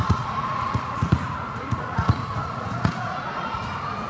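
Volleyballs bouncing on the court floor: about half a dozen irregular thumps, a few in quick pairs, over the chatter of a large, echoing hall.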